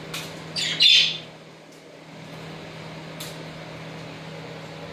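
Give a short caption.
Pet budgerigars calling.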